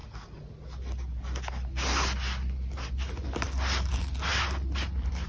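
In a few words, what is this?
paper seal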